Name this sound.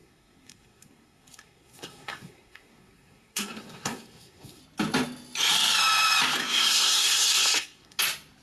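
rivet gun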